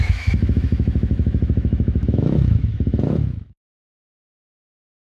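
Single-cylinder dirt bike engine running with a rapid, even firing beat, revving up twice near the end and then cutting off suddenly.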